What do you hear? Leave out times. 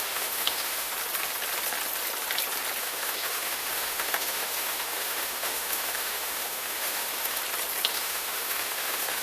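Steady rain falling, an even hiss with scattered individual drop ticks.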